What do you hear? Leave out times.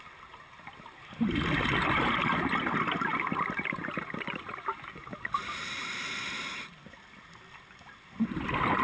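Muffled underwater sound through a GoPro housing: a diver's breathing.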